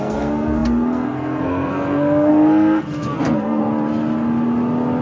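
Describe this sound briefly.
BMW E36 325i's M50B25 2.5-litre straight-six with VANOS and a K&N intake kit, heard from inside the cabin under hard acceleration.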